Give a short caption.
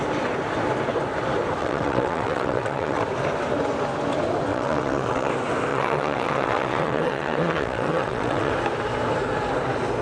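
Several racing jet skis (personal watercraft) running at speed, their engines making a steady, continuous drone mixed with water spray.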